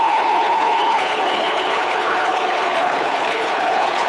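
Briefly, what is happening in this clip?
Opera-house audience applauding at a curtain call, with voices shouting through the clapping.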